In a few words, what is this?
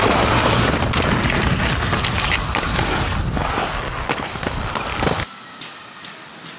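inline skates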